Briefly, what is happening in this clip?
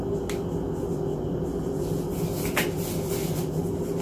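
A steady low hum with a couple of fixed pitches.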